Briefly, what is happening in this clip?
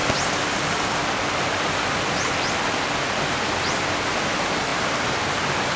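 Shallow mountain stream running over rocks and riffles: a steady, even rush of water.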